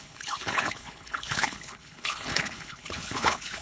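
Hands sloshing and splashing in shallow muddy water, in irregular wet strokes a few times a second.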